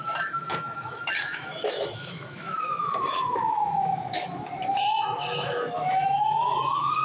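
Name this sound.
siren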